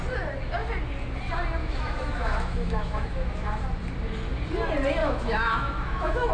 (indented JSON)
{
  "title": "Chang'an St., Miaoli City - Morning town",
  "date": "2013-10-08 09:03:00",
  "description": "The sound of traffic, Sitting next to a convenience store, Zoom H4n+ Soundman OKM II",
  "latitude": "24.57",
  "longitude": "120.83",
  "altitude": "56",
  "timezone": "Asia/Taipei"
}